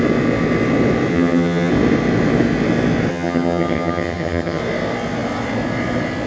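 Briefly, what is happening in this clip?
2001 York 3.5-ton central air conditioner's outdoor condensing unit running: the compressor's steady hum with the top-mounted condenser fan's rush of air.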